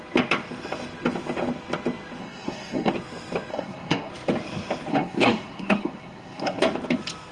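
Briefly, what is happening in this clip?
Scattered clicks and metallic clanks of a screwdriver and latch parts being worked at the inside latch remote assembly of a van's steel rear cargo door.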